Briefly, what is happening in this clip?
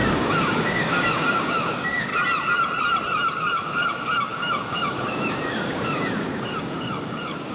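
A flock of gulls calling in dense, overlapping short cries over steady surf.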